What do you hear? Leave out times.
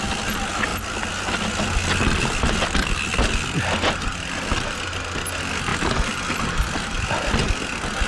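Mountain bike descending a rocky dirt trail: a steady wind rumble on the camera microphone, with tyres crunching over dirt and the bike rattling and knocking over bumps and drops.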